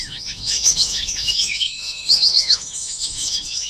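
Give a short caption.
Cinereous tit (gelatik batu) lure recording: dense, high-pitched chirping and chattering calls.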